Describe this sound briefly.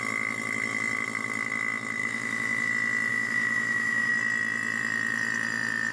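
AC vacuum pump running steadily while evacuating a car's air-conditioning system.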